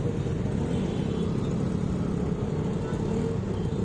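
Motor scooter engines running in slow road traffic: a steady low drone with no clear starts or stops.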